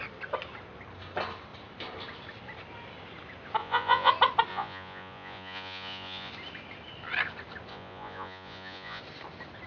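Domestic chickens clucking while they dust-bathe in a group. A quick run of about ten clucks comes about four seconds in, and one more short call follows a few seconds later.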